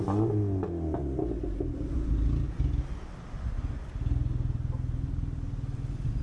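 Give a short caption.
Street traffic.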